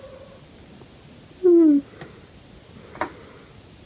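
Maine Coon kitten giving one short meow, falling slightly in pitch, about two seconds in. A brief tap follows about a second later.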